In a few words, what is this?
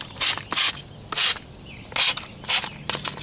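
scrubbing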